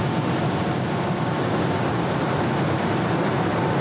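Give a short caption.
Steady in-flight cabin noise of a passenger airliner: a loud, even low rush of engines and air, with a faint steady hum of tones in it that fades later on.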